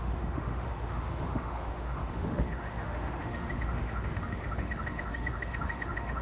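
Helicopter running on the ground, a steady low rumble. About two seconds in, a siren starts up with a fast warble of about four rises and falls a second.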